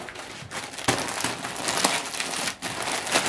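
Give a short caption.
Clear plastic packets of suit material being handled, crinkling and rustling unevenly, with several sharper crackles.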